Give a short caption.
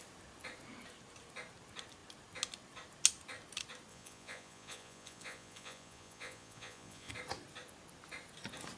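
Unitas 6497 mechanical pocket-watch movement ticking steadily and faintly.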